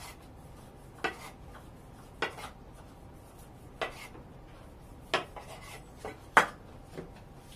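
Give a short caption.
Kitchen knife cutting a rolled log of dough into rounds on a wooden table.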